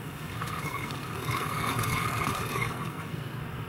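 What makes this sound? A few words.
whine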